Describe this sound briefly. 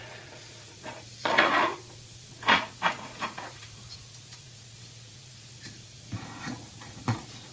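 Small steel valves and springs clicking and clinking as they are handled and fitted into the bores of a transmission valve body, in scattered sharp taps.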